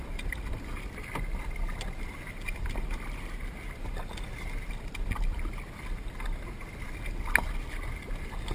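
Tandem kayak paddling: two double-bladed paddles dipping and pulling through calm water, with soft splashes and drips from the blades, scattered small knocks, and one sharp click about seven and a half seconds in.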